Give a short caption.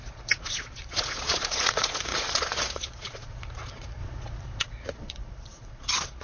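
Crunching and chewing chips, with the crinkly rustle of a chip bag as a hand reaches into it.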